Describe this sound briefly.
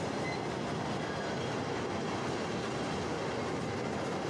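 Freight train of enclosed car-carrier wagons rolling past close by: loud, steady wheel-on-rail noise.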